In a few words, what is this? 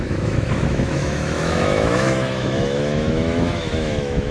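motorcycle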